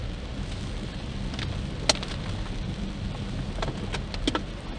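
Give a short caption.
Heavy rain on a moving car's windshield and roof, heard from inside the car.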